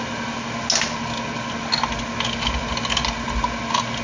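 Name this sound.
measuring spoon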